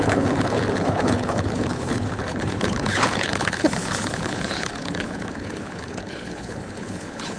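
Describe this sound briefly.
Ford Escort diesel van's engine running while its tyres crunch and hiss through snow, heard from inside the cab.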